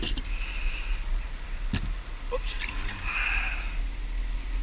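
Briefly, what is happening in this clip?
Steady low rumble of wind on the microphone.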